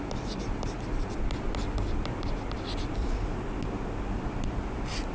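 Stylus writing on a tablet: irregular light taps and scratches of the pen tip on the surface as a word is handwritten.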